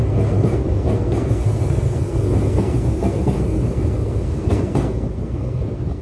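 Six-car Tobu 200 series limited express electric train departing, its cars rolling past with a steady rumble and clacks of the wheels over rail joints. The sound falls away sharply near the end as the last car passes.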